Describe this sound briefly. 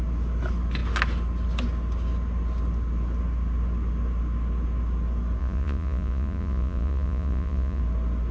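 A steady low machine rumble with faint steady whines above it, unchanging throughout.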